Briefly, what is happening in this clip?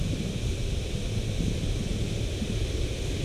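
Steady, loud rushing roar of river water below a waterfall: a deep rumble with a hiss over it.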